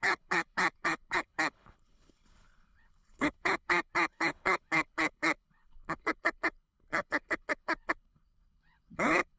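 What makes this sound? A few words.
duck call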